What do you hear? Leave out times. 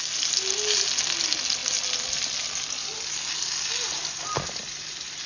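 Corn-flour-coated whiting fillets sizzling in hot corn or vegetable oil in a frying pan: a steady, dense hiss of frying.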